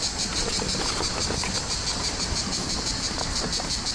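Insects chirring: a high-pitched, steady, rapid pulsing of about ten pulses a second, with a few faint ticks underneath.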